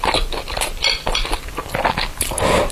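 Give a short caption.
Close-miked eating sounds: biting, chewing and wet mouth noises as chunks of braised meat and vegetable are eaten.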